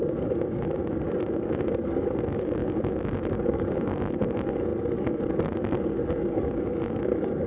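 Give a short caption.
Steady wind rush on the microphone and tyre rumble from a road bike riding along an asphalt road at about 20 km/h, with a few faint scattered clicks.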